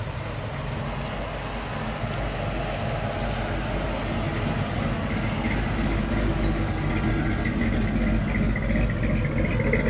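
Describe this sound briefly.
1955 Chevrolet's engine rumbling at low speed through its dual exhaust as the car creeps past at walking pace.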